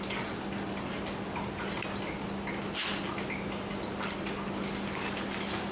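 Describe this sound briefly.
Golden retriever puppy and adult golden retriever play-wrestling on a hardwood floor.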